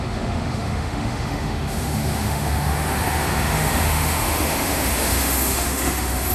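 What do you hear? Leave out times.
Daewoo BS090 city bus engine running as the bus drives up and pulls in to a stop, growing louder as it nears.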